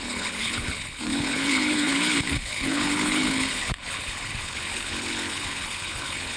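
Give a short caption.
Enduro dirt bike engine, heard close up from the bike, revving up and falling back again and again as it is ridden over a rough dirt trail, over a constant rushing noise.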